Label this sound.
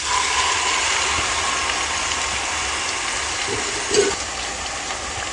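frying oil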